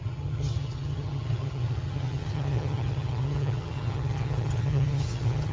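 Arbi-leaf pakoras frying in hot oil in a kadhai, sizzling louder as they go in, with two brief sharper hisses, about half a second in and near the end, over a steady low rumble.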